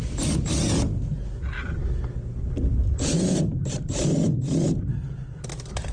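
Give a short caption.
Milwaukee cordless driver running in several short bursts, driving screws on a furnace cabinet, over a steady low rumble.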